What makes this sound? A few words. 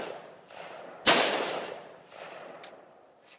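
rifle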